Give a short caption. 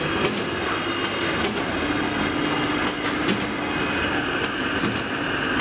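Automatic roll-to-roll CCD-positioning hole punching machine running: a steady mechanical whine with frequent sharp clicks and knocks at uneven intervals.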